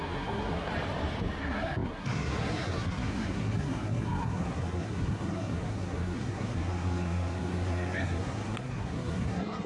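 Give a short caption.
Busy city street ambience: motor traffic running along the road with people's voices around it. The background changes abruptly a few times where separate shots are joined.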